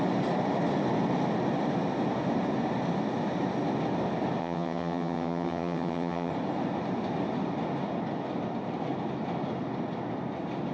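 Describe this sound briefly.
A subway train crossing an elevated steel bridge.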